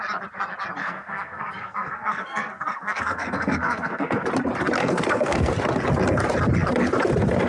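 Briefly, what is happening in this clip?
Ducks quacking, mixed with rubbing and knocking noise from a tiny camera worn by a walking cat.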